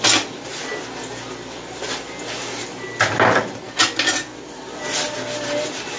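Dishes being washed by hand in a sink: pots, cups and utensils clattering, with a loud knock about three seconds in and a few smaller clinks just after, over a steady low hum.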